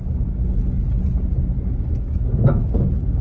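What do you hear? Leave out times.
Car cabin road noise.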